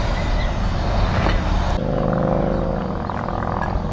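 An engine running in the background: a steady rumble that takes on a held, pitched drone about halfway through.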